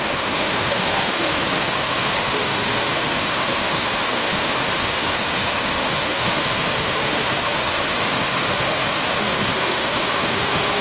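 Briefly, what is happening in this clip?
Waterfall pouring down a rock face: a steady, unbroken rush of falling water.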